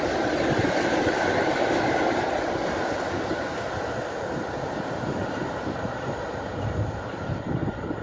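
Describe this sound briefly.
Freight train of open wagons behind a TRAXX electric locomotive rolling past at speed: a steady rumble and rattle of wheels on the rails.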